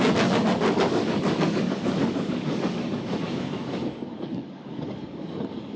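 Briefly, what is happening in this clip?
Andrew Barclay saddle tank steam locomotive hauling a train of goods wagons, its exhaust beating rapidly with hissing steam from the cylinder drain cocks.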